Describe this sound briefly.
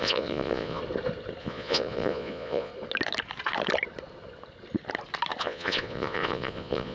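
Underwater sound picked up by the camera: irregular sharp clicks and knocks over a steady low hum.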